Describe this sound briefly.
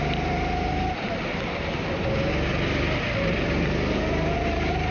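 Honda GX270 single-cylinder four-stroke engine of a Sodi SR4 kart running hard, heard from onboard, its pitch dropping as it slows for corners and climbing again as it accelerates, several times over.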